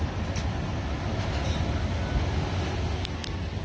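Steady background hum of a large indoor lounge, mostly low rumble from ventilation and general activity, with a few faint clicks.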